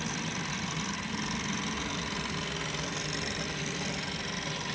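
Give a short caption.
Model diesel locomotives running through the layout.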